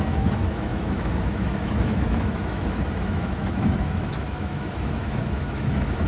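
Steady rumble of a vehicle driving along a paved road: engine and tyre noise.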